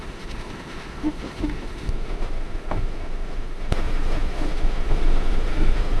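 Low rumble with water noise around a drifting fishing boat, growing louder about halfway through, with two sharp clicks, the second near the end.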